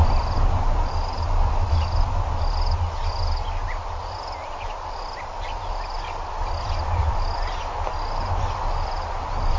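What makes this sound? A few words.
insect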